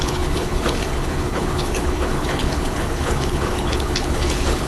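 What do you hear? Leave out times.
A puppy mouthing and nibbling at a person's fingers: faint small clicks and ticks.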